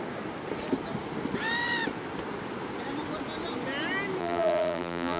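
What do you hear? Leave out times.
Shallow river water rushing over rocks in a steady wash.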